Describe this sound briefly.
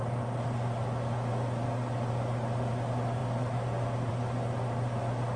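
Steady mechanical hum with an even airy whoosh, like a fan or kitchen appliance running, unchanging throughout.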